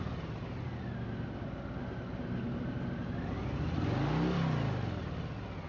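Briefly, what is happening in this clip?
Harley-Davidson Fat Boy 114's Milwaukee-Eight 114 V-twin idling steadily while stationary.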